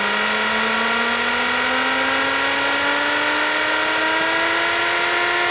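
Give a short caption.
Cessna 150's Continental O-200 four-cylinder engine and propeller, heard from inside the cockpit, revving up for the pre-takeoff run-up to about 1700 rpm.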